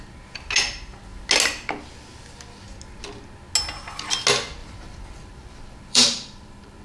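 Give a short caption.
Irregular small metallic clicks and clinks of hand-set lead type and spacing material being picked up, set down and pushed together on a composing bench.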